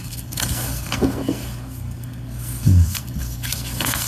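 Paper crackling and rustling as a folded instruction leaflet is picked up, unfolded and handled, in a series of short sharp crackles that come thicker in the second half. A brief low hum of a voice about three seconds in.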